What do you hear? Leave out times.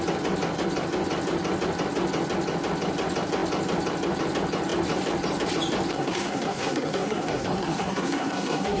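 CNY E900 home embroidery machine stitching a design, running again after a repair.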